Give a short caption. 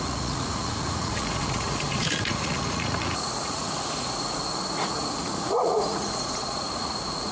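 A motor vehicle passing.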